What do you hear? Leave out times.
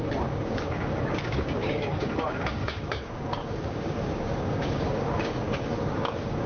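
Pad thai noodles sizzling in a large steel wok while a metal spatula scrapes and knocks against the pan, tossing them in frequent strokes.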